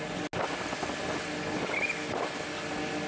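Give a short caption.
Boats' horns sounding long, steady blasts at different pitches, several overlapping.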